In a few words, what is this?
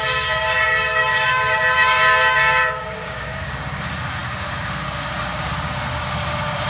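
freight train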